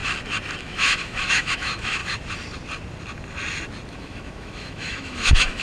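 Rustling and scraping as someone moves about in the dark, in short bursts of a few a second. About five and a half seconds in comes one sharp knock, the loudest sound here.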